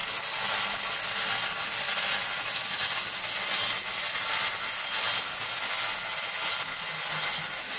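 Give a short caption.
Wilesco toy steam roller's small steam engine and gear train running steadily, a fast, even mechanical chatter of rapid clicks with a thin high hiss over it.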